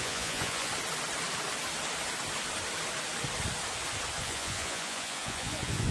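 Steady, even rush of running water. Low rumbling joins near the end.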